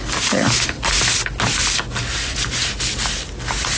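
Hands rubbing and smoothing a sheet of glued-down paper flat onto a paper envelope cover: a run of soft, dry swishes, with a light tap near the end.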